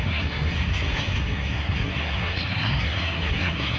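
Norfolk Southern Triple Crown RoadRailer train (highway trailers riding on rail bogies) rolling past: a steady rumble of steel wheels on rail.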